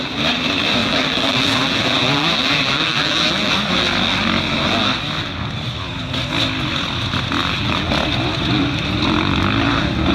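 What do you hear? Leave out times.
Several off-road dirt bike engines revving hard and accelerating past one after another, their pitch rising and falling as the riders work the throttle and shift, with tyres roosting loose dirt.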